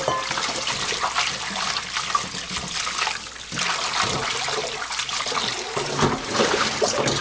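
Kitchen tap water pouring and splashing into a stainless steel sink and over a bowl of shepherd's purse greens being rinsed and turned by hand, with small knocks of the bowl and strainer; the splashing eases near the end.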